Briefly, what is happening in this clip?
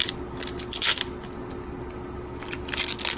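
Foil wrapper of a Topps MLS trading-card pack crinkling in the hands and being torn open. Scattered crackles come first.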